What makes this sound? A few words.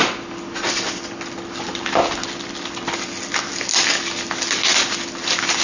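plastic wrapping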